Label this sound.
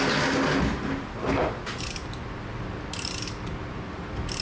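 ratchet wrench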